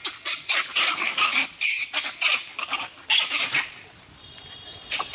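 Gray langurs fighting, giving a rapid run of short, sharp calls. The calls are dense for about four seconds, drop off briefly, then start again near the end.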